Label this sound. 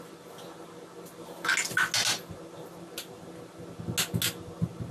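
paintbrush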